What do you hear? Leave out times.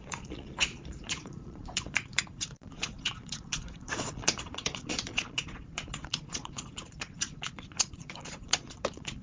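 A person eating whole fish in curry with rice by hand: chewing and wet mouth sounds with many sharp clicks.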